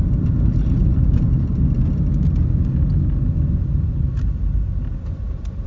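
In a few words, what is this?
car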